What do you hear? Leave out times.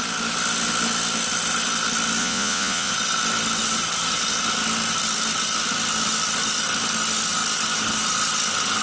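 Cordless drill running steadily under load, its chuck turning the forcing screw of a three-jaw gear puller to draw a gear off its shaft; a constant motor whine with a high hiss.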